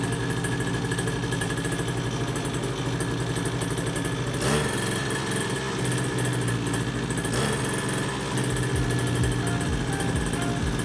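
Small pocket-bike engine running steadily, a buzzy, rattly motor sound, with its newly fitted carburetor.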